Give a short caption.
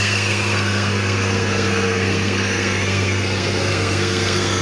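Heavy cargo truck's diesel engine running under load on a steep climb: a steady, low drone.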